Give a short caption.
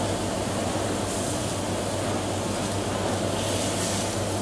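Pork loin steaks sizzling steadily on a hot ridged grill pan.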